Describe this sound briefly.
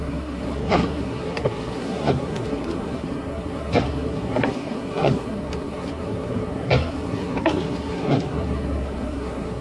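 Inside a car's cabin, driving slowly on snow-covered roads.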